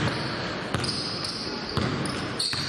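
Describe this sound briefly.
A basketball bouncing on a hardwood gym floor during live play, several irregular bounces.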